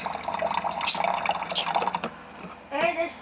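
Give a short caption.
Water running into an aluminium cup, with clinks and knocks of the cup against other things, and a couple of brief children's voices.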